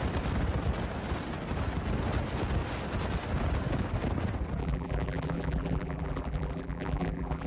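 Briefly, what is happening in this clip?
Wind buffeting the microphone: a loud, steady rushing noise that swells and eases.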